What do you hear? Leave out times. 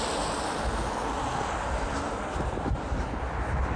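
Road traffic on a wet road.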